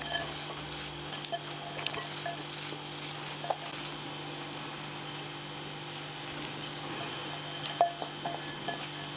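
Light clinks of a glass bowl against a glass mixing bowl, and the soft patter and rustle of chopped shallots, green chillies and curry leaves dropping onto flour as hands work the pakoda mixture. A steady low hum runs underneath.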